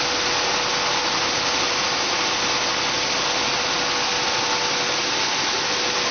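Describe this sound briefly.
Sunflower seed huller line running steadily: vibrating screen decks shake seeds and hulls over sieves, giving a continuous hiss of moving seed over a constant machine hum with two steady tones.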